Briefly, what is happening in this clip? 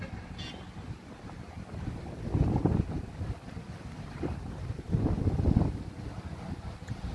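Wind gusting on the microphone in uneven low rumbles, with cars passing on the road.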